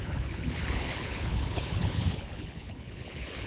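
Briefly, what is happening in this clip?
Wind buffeting the microphone.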